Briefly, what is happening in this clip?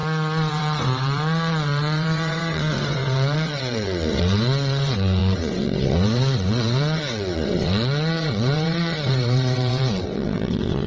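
Two-stroke chainsaw cutting through teak logs at high revs. For stretches the engine note swings up and down again and again as the chain loads and frees in the wood.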